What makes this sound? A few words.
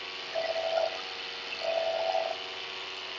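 paramotor engine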